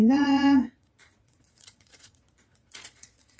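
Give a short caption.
Hands working washi tape along the edge of a diamond-painting canvas: scattered light ticks and rustles.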